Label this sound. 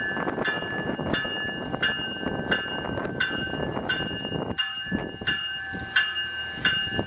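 railroad bell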